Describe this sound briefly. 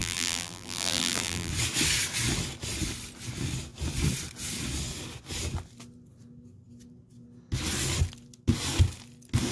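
Vacuum cleaner suction pulling up a pile of dirt, lint, paper confetti and small gems, with crackling grit.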